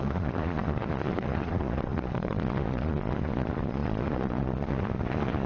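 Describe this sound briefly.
Radio-controlled model helicopter in flight, heard from a camera mounted on it: a steady drone of rotor and motor with wind rushing over the microphone.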